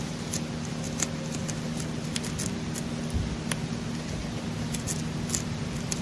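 Guinea pig chewing fresh clover: faint, irregular crisp clicks as it bites and munches leaves and stems, over a low steady hum.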